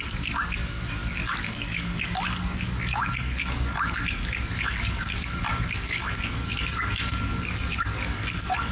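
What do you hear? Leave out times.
Domestic cat lapping water from a thin faucet stream.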